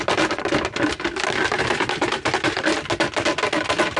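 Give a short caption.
Paper raffle tickets shaken inside a box to mix them for the draw: a few handling knocks.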